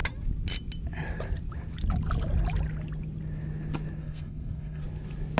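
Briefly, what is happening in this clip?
Paddle strokes through the water beside a stand-up paddleboard, the blade dipping and sloshing, with a few sharp knocks over a low rumble.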